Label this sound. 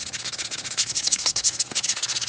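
rag rubbing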